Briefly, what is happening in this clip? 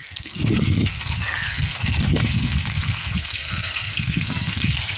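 Vanjaram (seer fish) frying in oil on a tawa over an open wood fire.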